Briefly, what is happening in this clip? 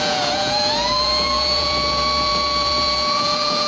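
Shop vacuum running steadily while the 3D-printed air turbine it drives spins with a high whine.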